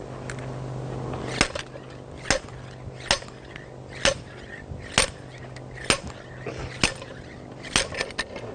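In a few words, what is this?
sliding hammer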